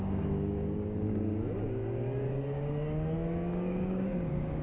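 BMW S1000RR inline-four engine pulling under acceleration, its pitch climbing steadily for about four seconds, then dropping near the end as it shifts up a gear.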